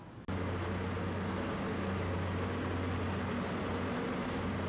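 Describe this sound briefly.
Diesel locomotive engines running steadily close by: a loud low drone with a hum.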